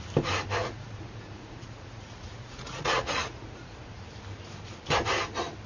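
Cleaver slicing through roast char siu pork on a wooden cutting board: three short cuts about two seconds apart, each a knife drawn through the meat and meeting the board.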